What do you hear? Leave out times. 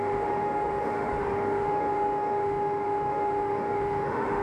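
A machine running steadily at constant speed, with an unchanging hum over a band of noise and no breaks or changes in pitch.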